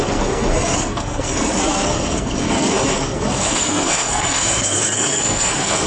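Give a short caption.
Rotating barrel drum full of steel U-hooks, turned by a ring gear, with the hooks tumbling and clattering steadily inside it.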